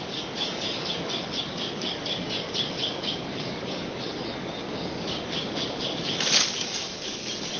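Outdoor wildlife ambience: a high chirp repeats about four times a second over a steady low hiss, with one sharp click about two-thirds of the way through.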